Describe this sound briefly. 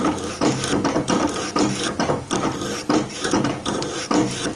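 Milling machine taking a cut in aluminium with a single-point cutter: a dense, rapid crackling rattle over the faint whine of the spindle drive.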